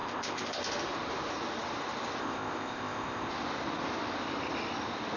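Freight train cars rolling past on the rails, a steady rumble and rush of wheels on track with a few sharp clicks about half a second in.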